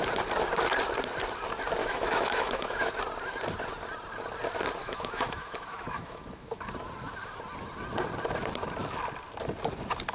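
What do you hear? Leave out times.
Mountain bike rattling and knocking over a rough, bumpy trail.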